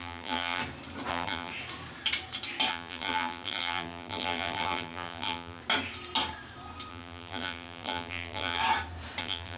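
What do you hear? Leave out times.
Metal spatula stirring in a metal kadai, with irregular scrapes and clinks against the pan, over the light sizzle of whole spices (bay leaves, dried red chillies and cumin seeds) frying in hot mustard oil.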